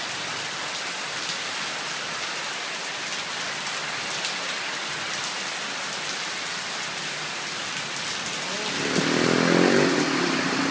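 Steady rain falling on leafy trees, an even hiss. About nine seconds in it grows louder, and a wavering pitched sound comes in over it.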